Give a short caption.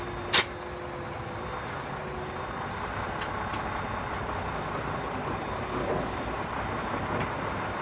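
Container truck's diesel engine running at low speed, heard from inside the cab.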